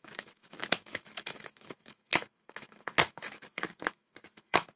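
Kraft-paper mailer envelope being torn open by hand: a string of short, irregular ripping and crinkling sounds, the loudest rips about two and a half and three seconds in.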